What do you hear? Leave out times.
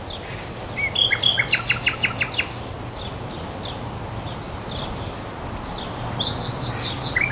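Common nightingale singing.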